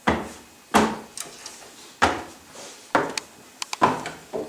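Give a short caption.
Footsteps climbing a wooden staircase.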